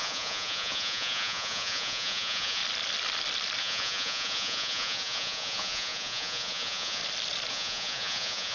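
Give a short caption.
Raw mango slices shallow-frying in hot sesame oil in an iron wok, giving a steady, loud sizzle.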